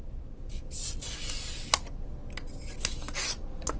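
Knife blade cutting and scraping through a foam block in short scratchy strokes, with a few small sharp clicks in between.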